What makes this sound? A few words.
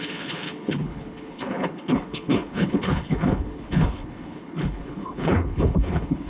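welding arc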